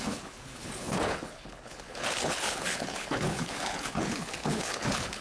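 Scuffling and cloth rustling, with one heavy thump about a second in, then irregular rustles and small knocks.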